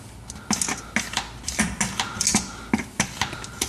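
Hand-operated gear oil pump clicking and clacking as it is stroked, sending gear oil through a tube into a differential's fill hole. It is a quick, uneven run of sharp clicks, about three or four a second, starting just under a second in.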